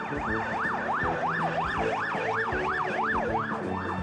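Ambulance siren on a fast yelp, a rising-and-falling wail repeating about three times a second, loud as the ambulance passes close by.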